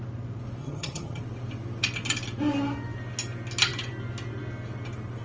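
Light metallic clicks and clinks from parts and hardware being handled while a metal stand is assembled by hand, with a cluster of sharper clinks between about one and a half and three and a half seconds in. A steady low hum runs underneath.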